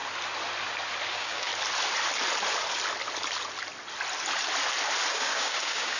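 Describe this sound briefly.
Small waves washing onto a sandy river bank.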